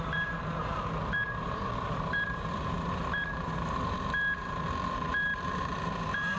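Race start countdown timer giving short high beeps once a second, counting down the last seconds to the start, over the steady whine and hum of radio-controlled model racing boats' motors running on the water.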